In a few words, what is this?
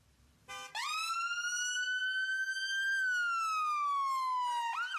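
ambulance siren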